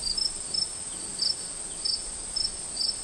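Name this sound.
cricket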